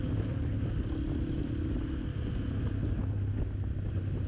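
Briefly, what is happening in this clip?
Yamaha Serow 250's air-cooled single-cylinder engine running through an FMF PowerCore 4 exhaust while cruising on the road.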